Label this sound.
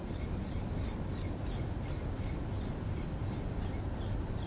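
clicks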